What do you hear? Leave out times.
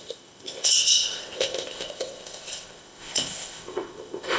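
Steel nuts and washers clinking as they are handled.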